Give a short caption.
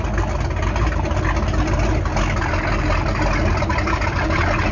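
Outboard boat motor running at low speed, a steady low rumble that grows gradually louder.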